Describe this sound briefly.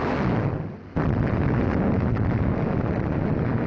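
Propeller engines of a twin-engine bomber, loud as the plane dives past.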